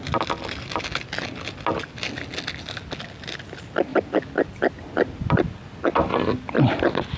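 Freshly landed juvenile giant trevally held in the hand, croaking in rapid series of short pulses, about five a second. They come in two bouts, one around the middle and one near the end.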